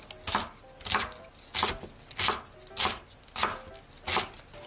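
Kitchen knife chopping cabbage on a wooden cutting board: sharp knocks of the blade hitting the board in a steady rhythm, about three every two seconds, starting about half a second in.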